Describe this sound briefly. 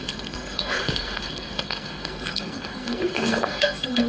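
Two people eating rice and chicken with their hands: scattered small clicks and wet smacks of fingers working rice on plates and of chewing.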